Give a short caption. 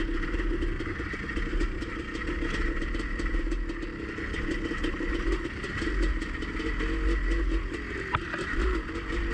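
Dirt bike engine running steadily under way, with small rises and falls in throttle, over a heavy low rumble.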